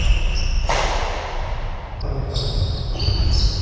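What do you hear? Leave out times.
Basketball play on a hardwood gym floor: sneakers squeak in many short, high squeals and the ball bounces.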